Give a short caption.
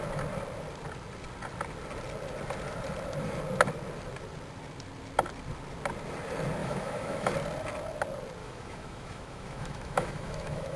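Noise picked up by a camera riding a rising balloon's flight string: a wavering buzz and hiss with scattered small clicks and knocks.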